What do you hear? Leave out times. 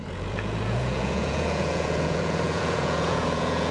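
Farm tractor engine running steadily.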